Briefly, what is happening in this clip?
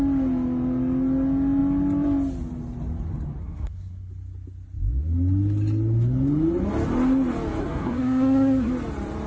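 Ford F-150 3.5L twin-turbo EcoBoost V6 through a dual Raptor exhaust (Raptor downpipes, resonator delete, factory Raptor muffler, turndown tips), accelerating hard several times. The engine note climbs and falls through each pull, with a steadier low drone in between, mostly heard from inside the cab.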